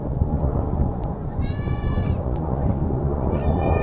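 Pratt & Whitney PW4074 turbofans of a Boeing 777-200 at takeoff thrust, a steady distant roar as the jet climbs away. Over it, two short high pitched calls about two seconds apart.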